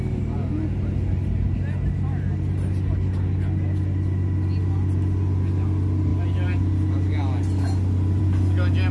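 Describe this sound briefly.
Steady low hum of a running engine, with people talking in the background.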